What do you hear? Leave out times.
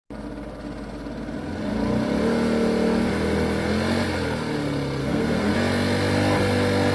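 A vehicle engine running and revving, its pitch rising and falling in steps; it starts abruptly and holds at a steady loud level.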